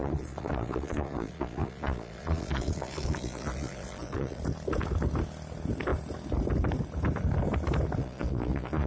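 Engine hum of a moving vehicle, with irregular knocks and rattles from bumps on the road and wind on the microphone.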